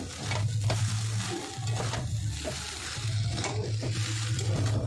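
Metal spatula scraping and knocking against a pan while chow mein noodles are stir-fried and tossed, with the noodles sizzling in the oil; a low hum comes and goes underneath.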